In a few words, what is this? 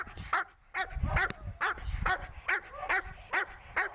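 dog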